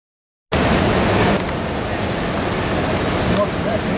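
River water rushing and churning over rocks: a loud, steady rush that cuts in suddenly about a second in.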